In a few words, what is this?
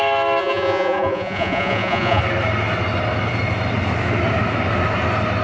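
train horn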